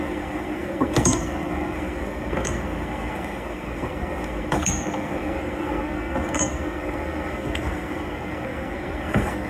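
Small scrap brass pieces clinking as they are dropped one by one into the furnace's crucible: about five light metallic clinks a second or two apart, over a steady low hum.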